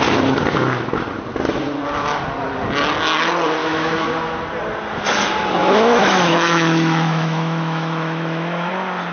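Subaru Impreza WRC rally cars passing at full speed, their turbocharged flat-four engines revving hard. One car goes by loudly at the start; a second comes through around the middle, its engine note then held steady for a few seconds.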